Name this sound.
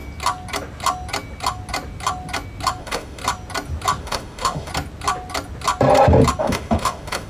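clock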